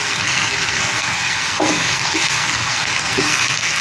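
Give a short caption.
Sliced onions frying in hot oil in a nonstick pan, a steady sizzle, while a wooden spatula stirs them and knocks or scrapes against the pan several times.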